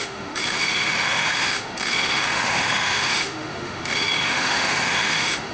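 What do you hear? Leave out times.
Belt grinder grinding a steel knife blade to a distal taper, the blade thinning gradually toward the tip.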